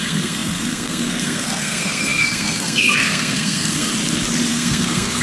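Low campfire of embers hissing and faintly crackling under fish being slow-smoked, with a short falling whistle about two and a half seconds in.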